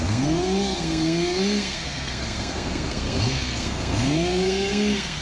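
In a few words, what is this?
engine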